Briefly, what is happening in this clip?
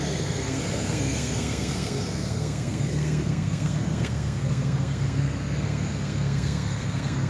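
Steady engine hum and tyre noise of a car rolling slowly along a city street.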